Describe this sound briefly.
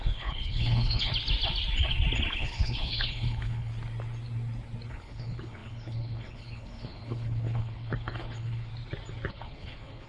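Woodland songbirds singing and chirping in three spells.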